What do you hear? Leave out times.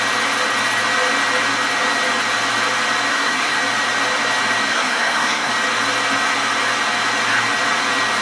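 Steady whirring hiss with a few faint steady tones in it, like a fan or other appliance running.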